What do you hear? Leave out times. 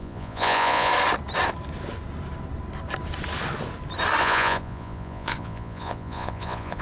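Cordless drill motor run in short trigger bursts, spinning up and stopping.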